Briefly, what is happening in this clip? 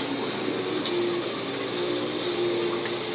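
Steady trickling and splashing of water from AquaClear hang-on-back aquarium filters running, with a faint on-and-off hum.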